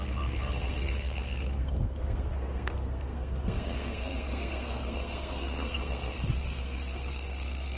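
Mountain bike's rear freehub clicking rapidly as the rider coasts, over the rumble of tyres on a paved path and wind on the microphone.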